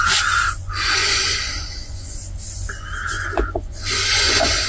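A person's soft breathing close to the microphone, several slow breaths in and out, with a couple of faint clicks and a steady low hum underneath.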